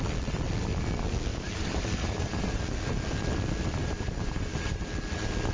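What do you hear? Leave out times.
Multirotor drone's motors and propellers humming steadily as it flies, picked up by its onboard camera.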